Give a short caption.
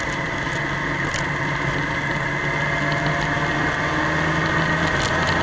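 Motorcycle engine running while riding, its pitch rising and falling slowly with the throttle over a steady rushing noise.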